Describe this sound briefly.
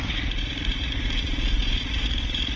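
KTM 690 Enduro R's single-cylinder engine running steadily under way on a dirt track.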